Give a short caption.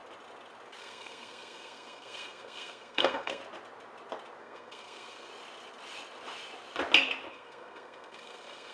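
BMX bike coming down hard on concrete from tailwhip attempts.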